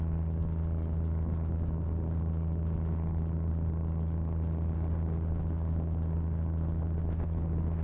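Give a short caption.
A car ferry's engine running steadily at cruising speed, a loud, even low drone heard from the deck.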